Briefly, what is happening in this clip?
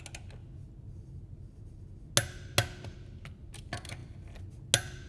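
Click-type torque wrench clicking as each wheel lug bolt reaches its set torque during the final star-pattern tightening.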